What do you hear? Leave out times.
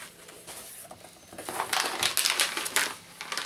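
Plastic-foil cat-treat pouch crinkling as it is handled.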